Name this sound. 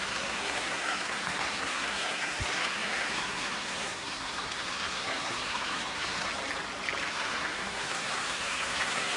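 pool overflow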